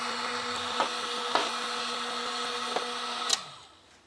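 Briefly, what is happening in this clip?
Electric heat gun running with a steady hum and rushing fan.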